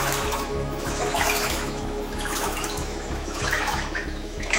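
Feet wading through ankle-deep floodwater on a flat's floor, with a sloshing swish about once a second as each step pushes through the water.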